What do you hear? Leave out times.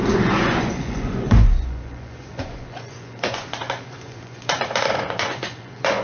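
Plastic wrap on sealed Topps Composite trading-card boxes being ripped and peeled off, with cardboard boxes rubbing and sliding as they are handled.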